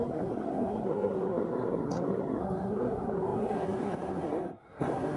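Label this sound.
balloon burner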